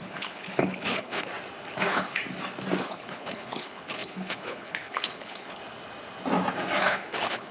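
Close-miked eating sounds: wet chewing and lip smacking with scattered small clicks, and a couple of louder mouth-noise bursts about two seconds in and near the end.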